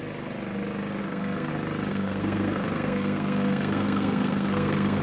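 Lawn mower engine running steadily, growing gradually louder.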